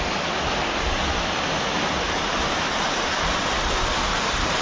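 Steady rushing outdoor noise with uneven low rumbling underneath.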